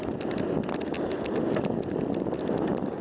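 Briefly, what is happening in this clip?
Wind rushing over the microphone of a camera mounted on a moving bicycle, with irregular clicks and rattles from the bike and its mount as it rolls over the paved path.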